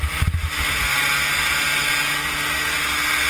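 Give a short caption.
Kid kart's small engine running hard.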